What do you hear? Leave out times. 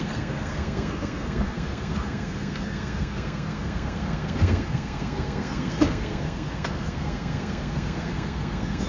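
Boeing 787 cabin ambience during boarding.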